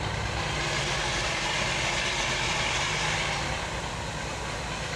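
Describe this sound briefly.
An engine idling steadily.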